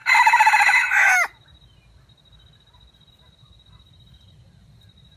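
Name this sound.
rooster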